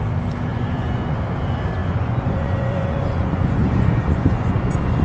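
Wind rumbling on the microphone, with a few faint thin tones above it and a brief click near the end.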